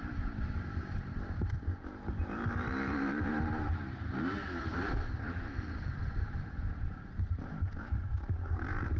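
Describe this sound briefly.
A Husqvarna FC 250 four-stroke single-cylinder motocross engine, heard onboard and close to the microphone. It revs up and drops back again and again as the rider opens and closes the throttle and shifts through the gears. A steady low rumble runs underneath.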